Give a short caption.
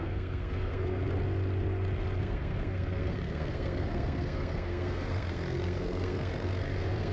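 Motorcycle engine running while riding along a dirt road, its pitch rising and falling with the throttle, with wind rushing over the microphone.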